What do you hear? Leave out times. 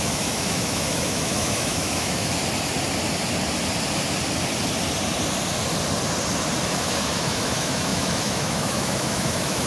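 Water rushing steadily, a continuous even roar of a stream or outflow from a dammed lake.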